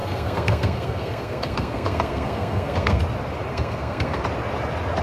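Passenger carriages of the Rudyard Lake Steam Railway's 10¼-inch-gauge line rolling past close by: a steady low rumble with sharp clicks from the wheels on the track every second or so.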